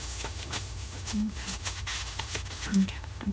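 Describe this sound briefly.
Overhand shuffling of a handmade tarot deck printed on thin printer paper, the cards giving a continuous run of quick papery rustles and flicks.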